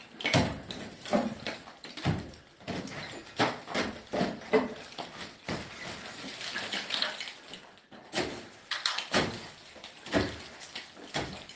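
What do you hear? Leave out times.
Old ceiling plaster and lath being knocked down with a long-handled tool.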